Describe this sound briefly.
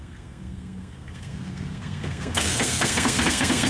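Automated fence bridge nailer running.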